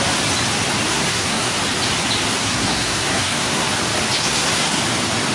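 Steady, even outdoor background hiss of a rural garden, with a few faint high chirps.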